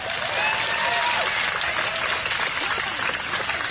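Audience applauding, with a few cheers or whoops in the first second or so.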